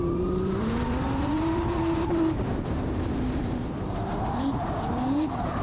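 Mercedes-Benz 190 drift car's petrol engine under hard throttle: its pitch climbs for a couple of seconds, drops sharply, then rises briefly twice more near the end, over a loud rush of wind and tyre noise as the car drifts.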